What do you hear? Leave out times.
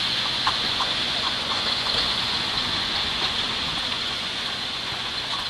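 Steady rushing hiss of a large fountain's spraying water, slowly fading.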